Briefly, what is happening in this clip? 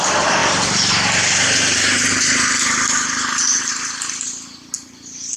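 Outdoor ambience of small birds chirping, with scattered light clicks and ticks.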